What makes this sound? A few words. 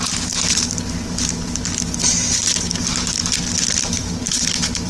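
plastic bag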